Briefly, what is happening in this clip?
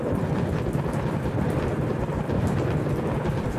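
Heavy rain pouring steadily, with rolls of thunder swelling up now and then.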